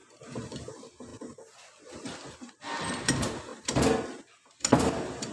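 Metal parts of a Toyota RAV4 CVT clicking, clunking and scraping as a clutch assembly is turned and pressed by hand into its drum in the transmission case. The knocks come irregularly, with louder clusters in the second half.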